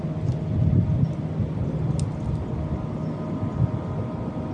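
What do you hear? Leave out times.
A person blowing repeated puffs of breath into a fist of tightly packed dry leaves to feed a smouldering ember and drive it deeper. A faint steady hum runs underneath.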